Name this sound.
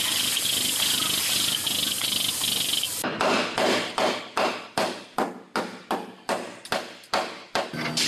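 hammer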